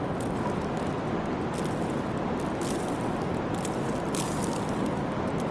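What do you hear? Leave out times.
Footsteps crunching through snow at a walking pace, over a soft, steady hiss of wintry outdoor ambience.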